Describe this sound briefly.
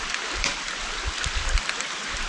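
Steady light rain hissing through a conifer forest, with a few sharp ticks and taps scattered through it and a low rumble of wind on the microphone.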